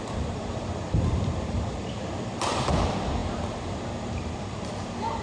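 Badminton rally: one sharp crack of a racket hitting the shuttlecock about two and a half seconds in, a fainter hit about two seconds later, and low thuds of footwork on the court.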